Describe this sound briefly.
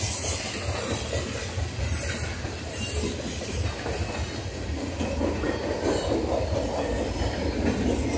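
Freight train cars rolling past on the rails: a steady, unbroken rumble of wheels on track.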